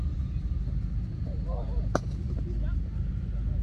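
A single sharp crack of a cricket bat striking the ball about two seconds in, over a steady low background rumble, with faint distant voices just before it.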